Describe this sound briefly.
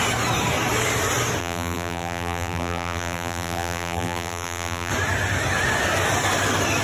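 Electric 1/8-scale RC truggies racing on a dirt track: a continuous wash of motor whine and tyre noise, with faint whines rising and falling as trucks pass, over a steady low hum.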